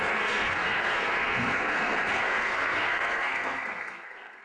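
Audience applauding with dense, steady clapping that fades out near the end.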